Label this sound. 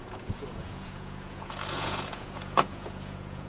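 winch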